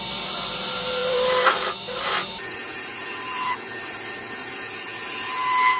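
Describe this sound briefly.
A gouge cutting a cherry-wood goblet spinning on a wood lathe: a continuous shearing, scraping noise as the tool peels off shavings.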